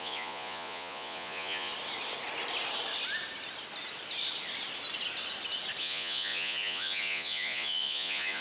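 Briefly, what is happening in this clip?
Several birds singing at once, in overlapping bouts of quick chirps and trills, over a soft steady hiss.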